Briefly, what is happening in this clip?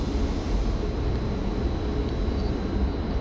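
A Kintetsu 21000 series Urban Liner Plus electric train pulling out of an underground station: a rising motor tone as it gets under way.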